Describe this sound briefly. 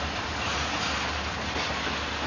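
Freight cars rolling past close by, wheels clicking over the rail joints in a steady rumble.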